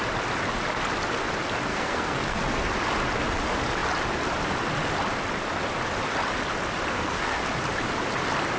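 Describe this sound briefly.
River water flowing: a steady, even rushing.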